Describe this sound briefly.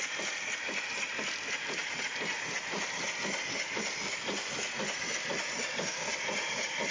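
Steam donkey hoist engine running steadily, its exhaust chuffing in a rapid, even beat over a continuous hiss of escaping steam.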